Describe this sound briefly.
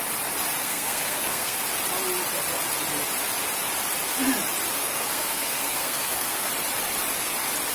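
Heavy rain falling steadily onto puddled, waterlogged ground, an unbroken hiss.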